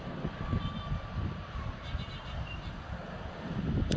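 Wind buffeting the microphone as a gusty low rumble, over faint traffic noise from the town below, with a few faint high tones about one and two seconds in.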